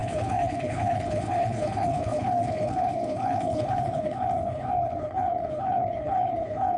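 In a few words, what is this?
siren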